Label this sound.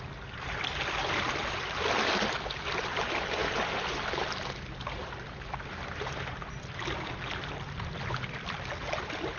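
water waves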